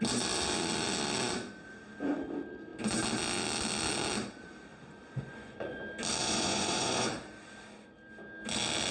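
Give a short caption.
MIG welder laying a run of tack welds on the fin tubing.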